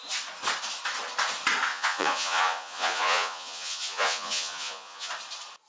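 A rapid, irregular series of loud, sharp animal calls that cuts off suddenly near the end.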